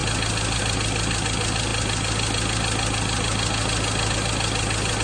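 Ford Ranger's 2.2-litre four-cylinder diesel engine idling steadily.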